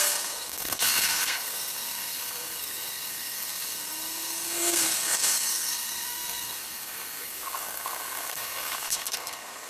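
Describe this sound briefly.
Hand tools at work: scattered sharp knocks and clicks, with short rasping strokes, over a steady faint hum.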